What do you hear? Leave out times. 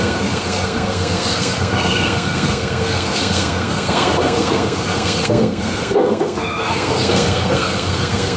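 Steady din of factory machinery on a barrel-plating line, a continuous mechanical roar with a steady hum.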